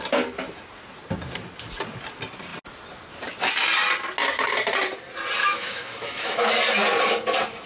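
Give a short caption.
Scattered metal clinks and scrapes as a T-handle wrench loosens the fasteners in a rusted electric motor's end cover.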